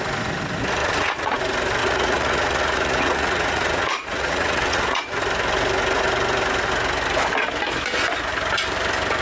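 International B414 tractor's four-cylinder diesel engine running steadily. A few sharp clanks toward the end come as the hydraulic lift raises a heavy rear blade on the three-point linkage.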